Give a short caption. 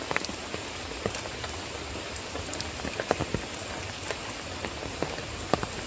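Steady rain falling on dense leafy plants: an even hiss with many sharp, separate drips landing on the leaves.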